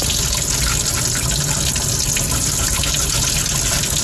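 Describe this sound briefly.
Tap water running steadily into a large porcelain utility sink, splashing as a denture is scrubbed with a toothbrush under the stream.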